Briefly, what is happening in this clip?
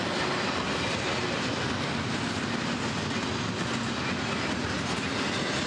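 Double-stack intermodal train's well cars rolling past at close range: steady, loud noise of steel wheels on rail, with a few faint clicks over the track.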